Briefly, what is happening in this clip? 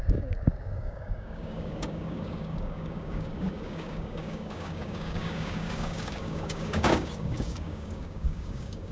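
Muffled underwater rushing and bubbling, heard through a camera's waterproof housing as a free diver goes down.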